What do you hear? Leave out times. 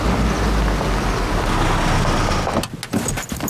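Subaru car driving, a steady engine and road rumble.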